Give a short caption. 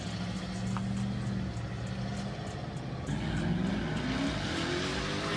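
Car engines at a car meet: a low, steady engine note.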